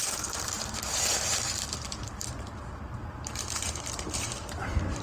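Plastic wrapper crinkling as it is pulled open around a cookie, with crackly handling noise, going quieter for a moment midway.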